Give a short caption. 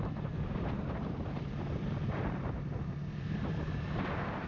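Motorcycle engine running at riding speed under heavy wind noise on the microphone.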